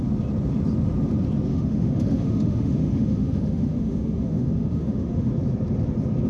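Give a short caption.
Jet airliner heard from inside the cabin during takeoff: engines at takeoff thrust making a loud, steady low rumble with a faint steady whine, as the plane lifts off the runway and climbs.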